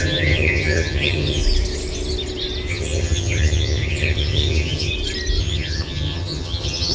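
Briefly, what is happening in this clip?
Dawn chorus: many songbirds singing and chirping at once.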